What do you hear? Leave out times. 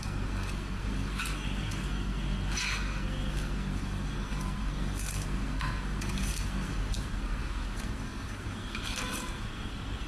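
Metal spatula scraping through wet soil and clicking against a glass plate as water is mixed into the soil sample, in irregular strokes with a few sharper clinks, over a steady low hum.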